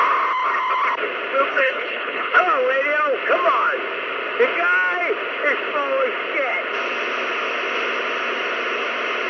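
CB radio receiver playing distorted, unintelligible voices through heavy static, with a steady buzzing tone for about a second shortly after the start. The voices stop about six and a half seconds in, leaving steady open-channel hiss.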